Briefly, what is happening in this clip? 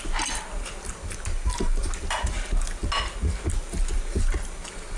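Two people eating rice with their fingers from steel plates: irregular clicks and taps of fingers and food on the metal, a few ringing briefly, with mouth sounds of eating.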